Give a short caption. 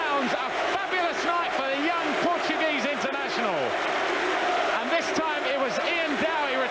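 A large football stadium crowd singing and chanting: a dense mass of many voices that keeps going without a break.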